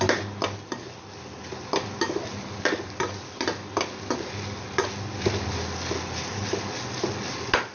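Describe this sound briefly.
Sliced onions, tomato and chillies sizzling in oil in an aluminium kadai, with a ladle stirring and scraping the pan in irregular clicks and knocks.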